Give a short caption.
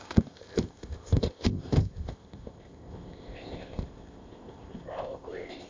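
Muffled underwater rumble as a wire crab pot with a camera on it is hauled up through the water.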